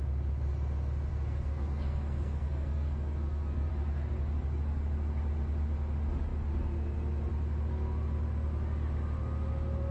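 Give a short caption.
Diesel railcar running with a steady low engine hum and a few sharp clicks from the rails.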